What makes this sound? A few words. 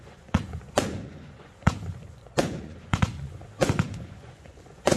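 fireworks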